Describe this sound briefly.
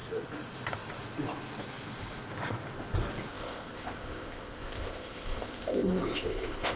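Scattered knocks, thumps and light clinks of people and objects being moved about.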